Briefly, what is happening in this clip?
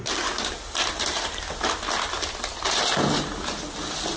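A cat with its head stuck in a bag scrabbling over plastic containers.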